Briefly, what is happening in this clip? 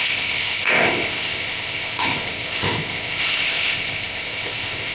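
Metal spatulas stirring and scraping shredded roti and vegetables for kottu on a hot flat-top griddle.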